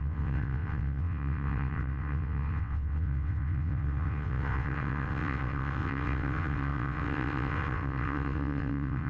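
Two-stroke engine of a racing Vespa scooter heard onboard, running hard through the corners. Its pitch falls, dips briefly about three seconds in, climbs again around five seconds and eases off near eight as the rider works the throttle.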